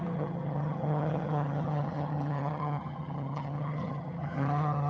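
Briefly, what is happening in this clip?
Several 2-litre banger race cars running together on the track, a steady engine drone with pitches rising and falling as the drivers rev.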